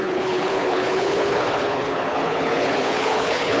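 Dirt-track modified race cars' engines running, a steady drone under a wash of noise.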